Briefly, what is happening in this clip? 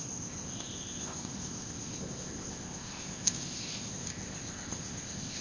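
Steady, unbroken high-pitched insect trilling.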